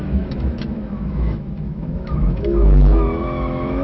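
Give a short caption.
Porsche 911 GT3 RS's naturally aspirated flat-six on a hard track lap, revving high through the gears and dropping back under braking.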